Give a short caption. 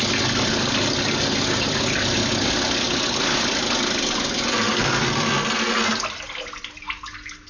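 A vertical cylinder honing machine runs with honing oil splashing from its feed hose while it finishes the bore of a vintage BSA motorcycle cylinder barrel with finer stones.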